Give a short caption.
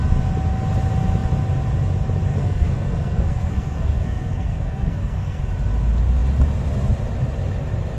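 Komatsu D155A crawler bulldozer working.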